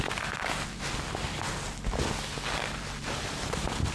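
A black fabric object is rubbed and squeezed right against a microphone, making soft rustling and scratching with scattered crisp clicks. The sharpest click comes about half a second in.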